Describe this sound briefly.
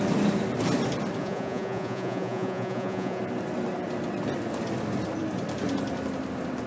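Scania K270 city bus running along the road, heard from inside: steady engine and drivetrain noise with a thin whine that slowly falls in pitch as the bus eases off.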